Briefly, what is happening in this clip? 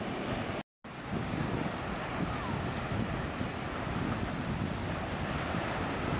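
Ocean surf breaking and washing up a sandy beach in a continuous rush, with wind buffeting the microphone.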